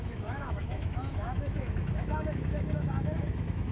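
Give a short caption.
Steady low rumble of road traffic, with several people talking over one another close by.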